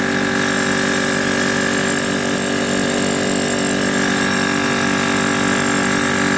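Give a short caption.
EPAuto 12V DC portable tire inflator's air compressor running steadily as it pumps up a car tire, a constant pitched mechanical drone.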